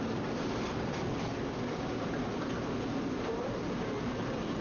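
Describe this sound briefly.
Muni Metro light-rail train running through the underground station.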